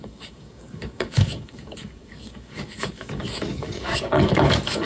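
A rubber sheath being worked by hand onto an ignition coil's spark plug lead wire: soft rubbing and small clicks, one sharper knock a little over a second in, and a louder spell of rubbing near the end.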